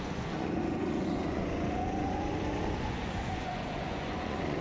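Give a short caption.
Go-kart engine heard from on board, revving up along the straights and dropping back as the kart slows for the corners.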